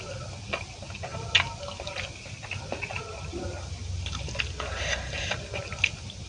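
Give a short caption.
Close-up chewing of a mouthful of rice and spicy paste, with irregular wet mouth clicks and smacks.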